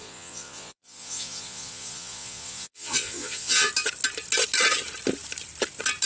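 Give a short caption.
A steel spoon scraping and clinking in a metal pan, stirring cashews, raisins and fruit pieces frying in ghee, with a faint sizzle.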